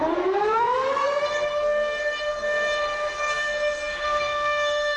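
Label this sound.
siren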